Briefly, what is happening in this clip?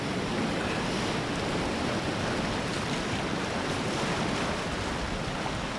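Whitewater rapids rushing steadily, heard close up from on board a kayak running the rapid, with low rumbles of wind on the microphone that come and go.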